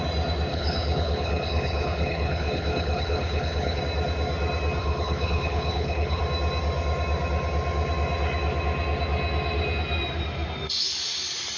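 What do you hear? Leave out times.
Indian Railways diesel locomotive running close by as it rolls slowly along the platform.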